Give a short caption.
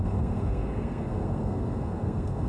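Car cabin noise while driving.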